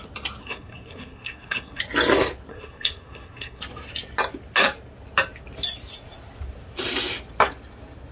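Close chewing and mouth sounds of people eating ramen with stir-fried wild greens: many small wet clicks, two half-second swishes about two and seven seconds in, and a brief light ringing clink near six seconds.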